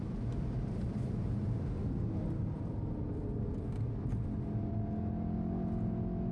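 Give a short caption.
2014 VW Golf VII R's turbocharged four-cylinder engine, heard from inside the cabin over road and wind noise.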